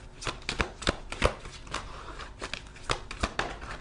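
Tarot cards handled and shuffled by hand: a run of irregular, sharp card snaps and clicks, several a second.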